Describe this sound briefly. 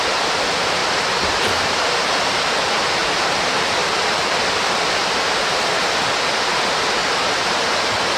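A steady, even rushing hiss that does not change.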